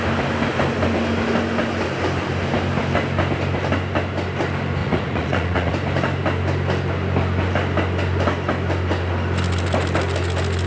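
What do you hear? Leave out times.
Diesel train running past on the line: a steady engine drone under a fast, continuous clickety-clack of wheels over the rails.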